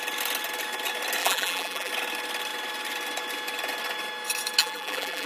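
Wire balloon whisk beating egg yolks in a glass bowl, a fast steady clinking of the wires against the glass. Hot sugar syrup is being poured in at the same time for sweet egg cream, and the yolks are kept moving so they don't scramble.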